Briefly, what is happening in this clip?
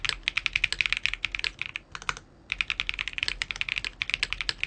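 Fast, continuous typing on a QK60 custom mechanical keyboard with lubed KTT Darling linear switches on a POM plate and GMK Grand Prix ABS keycaps: a full-foam build that sounds a little muted but still clacky. The typing stops briefly a few times.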